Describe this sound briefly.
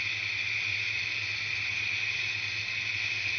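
Snowmobile engine running at a steady cruise, a 1986 Polaris Indy Trail 488 fan-cooled two-stroke twin, with a constant low drone and a steady higher whine and no change in speed.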